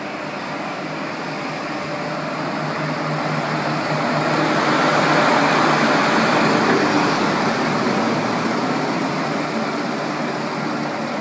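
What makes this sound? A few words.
diesel train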